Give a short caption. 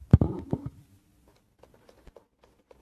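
Handheld microphone handling: a few loud low thumps.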